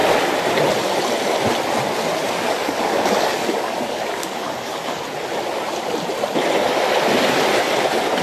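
Seawater washing against a harbour breakwater: a steady rushing wash that eases off for a few seconds around the middle, then swells again.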